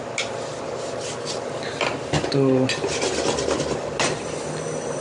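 Stainless steel saucepan being handled on a glass induction cooktop: three short metallic clicks and knocks, the last the loudest, over a faint steady hum.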